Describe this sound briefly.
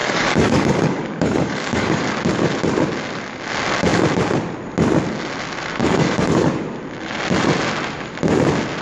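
Fireworks display: aerial shells bursting one after another in a continuous barrage.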